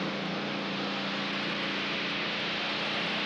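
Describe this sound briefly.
Pulling tractor's engine at full power as it drags a weight-transfer sled down the track.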